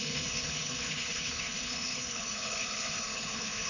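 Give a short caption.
Cordless drill running steadily under load as it bores a pilot hole through carpet and plywood flooring.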